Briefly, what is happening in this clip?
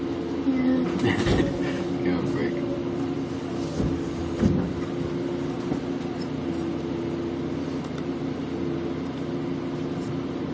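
Soccer match ambience: a steady low hum runs under faint, distant shouting from the field.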